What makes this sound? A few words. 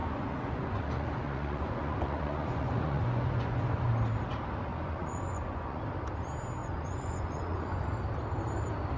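cedar waxwing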